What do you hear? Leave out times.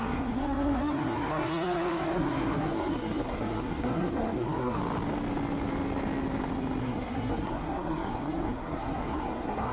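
Sport motorcycle engine under way with heavy wind noise on the microphone. It holds a steady note.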